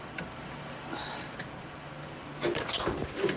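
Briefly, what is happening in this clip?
Handling noise from a slipping smartphone.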